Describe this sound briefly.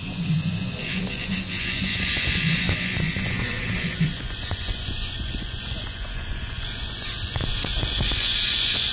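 Electric tattoo machine buzzing steadily as the needle works ink into skin.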